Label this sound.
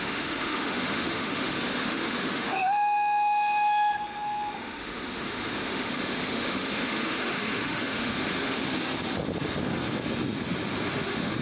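steam locomotive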